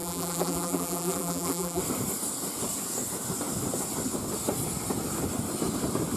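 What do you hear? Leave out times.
Steam-hauled train at speed heard from an open carriage window, the train double-headed by GWR Manor 4-6-0 No. 7828 Odney Manor and GWR Mogul No. 9351. The coach wheels clickety-clack over the rail joints under a steady rush of wind and running noise, with steam from the locomotives working ahead.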